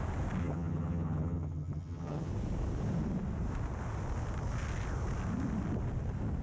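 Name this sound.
wind noise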